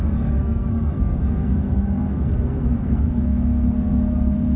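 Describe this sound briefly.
Inside an intercity bus on the move: steady engine and road rumble, with the engine's tones slowly rising and falling.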